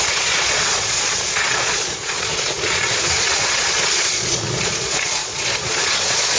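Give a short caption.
Snowboards sliding and carving over packed snow: a continuous scraping hiss with frequent short surges of edge scrape, mixed with wind rushing over the microphone while riding.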